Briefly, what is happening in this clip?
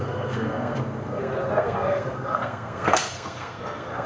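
Longswords clashing in a sparring exchange.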